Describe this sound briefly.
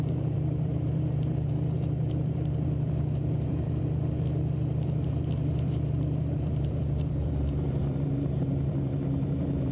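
Xenon IV gyroplane's engine and rotor running steadily, heard inside the enclosed cockpit.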